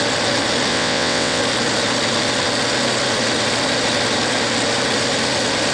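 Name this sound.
metal lathe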